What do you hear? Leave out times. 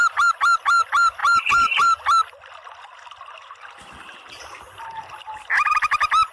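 Female zebra dove (perkutut) calling.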